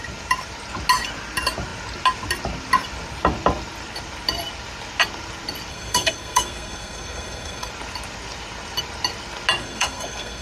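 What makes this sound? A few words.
fork scraping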